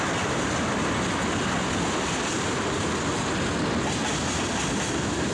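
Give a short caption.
Mixed freight cars of a manifest freight train (tank cars, covered hoppers and boxcars) rolling steadily past close by. The wheels rumble on the rail, with clickety-clack as the trucks cross rail joints.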